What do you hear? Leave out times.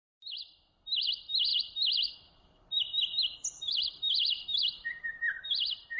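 Small birds chirping in quick, repeated high warbling notes.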